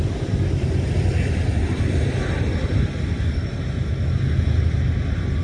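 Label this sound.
freight train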